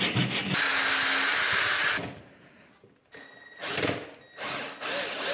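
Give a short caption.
Handheld power drill working at the hub of a wooden cart wheel.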